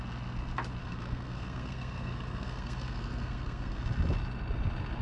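Steady low hum of an engine running, with one sharp knock about a second in and a few dull thumps near the end.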